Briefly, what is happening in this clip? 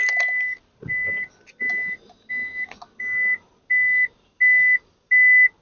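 Toyota Hiace Super Grandia Elite's power sliding door sounding its warning buzzer while the door moves: one longer high beep.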